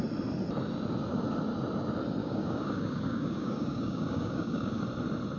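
Handheld propane torch burning steadily, its flame played against the base of a steel drum with a fire going inside it; the steady noise fades out near the end.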